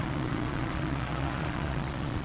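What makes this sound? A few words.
traffic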